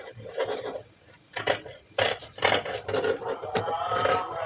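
Scissors cutting fabric, a few sharp snips about half a second apart starting about one and a half seconds in, trimming away a dart allowance to reduce bulk.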